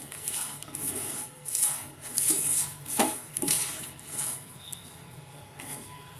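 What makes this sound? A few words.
spatula stirring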